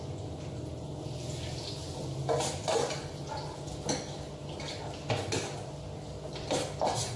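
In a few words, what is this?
metal pan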